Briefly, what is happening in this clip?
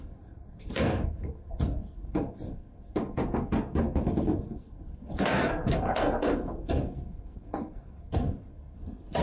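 Foosball being played: rods sliding and slamming, and the hard ball cracking against the plastic players and the table walls, in sharp irregular knocks and quick rattling clusters.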